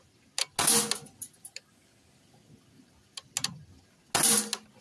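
Custom L85-style 4.5 mm CO2 BB rifle firing two shots about three and a half seconds apart, each a sharp report that fades over about half a second. Lighter clicks come before and between the shots.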